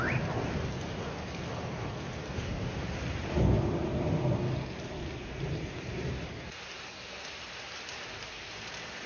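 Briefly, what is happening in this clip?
Thunder rumbling over steady heavy rain.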